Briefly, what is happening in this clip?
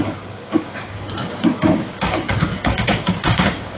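Computer keyboard being typed on, keystrokes clattering in irregular bursts with short pauses between them.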